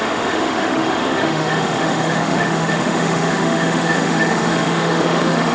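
Diesel multiple unit running slowly into the platform: a steady engine hum with a fixed higher whine and no sudden sounds.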